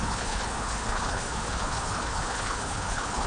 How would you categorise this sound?
Soundscapes > Nature